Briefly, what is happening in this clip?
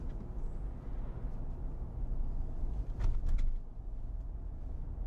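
Road noise inside the cabin of a Lexus LX 570 on the move: a steady low rumble of wind and tyre noise.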